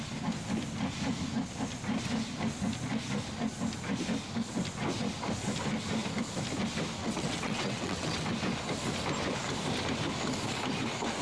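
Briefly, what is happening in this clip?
Narrow-gauge steam locomotive working hard as it pulls a train away, with a quick, even beat of exhaust chuffs.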